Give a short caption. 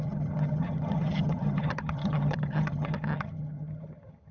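Off-road motorcycle engine running under throttle on a rough trail, with rattles and knocks from the rocky ground.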